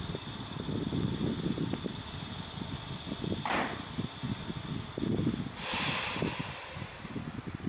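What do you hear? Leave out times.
JR East 701 series electric train at a platform.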